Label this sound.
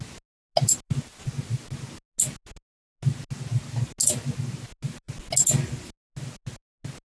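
clicks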